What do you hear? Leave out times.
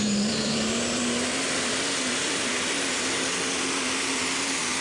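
Super modified four-wheel-drive pulling truck's engine running hard and loud.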